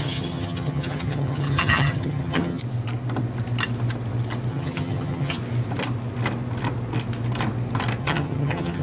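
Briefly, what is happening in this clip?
A bunch of keys jangling and clinking, with many small clicks, as a soda vending machine's door lock is worked and the door opened. A steady low hum runs underneath.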